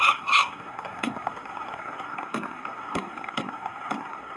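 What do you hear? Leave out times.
Herring gull calling: one drawn-out note.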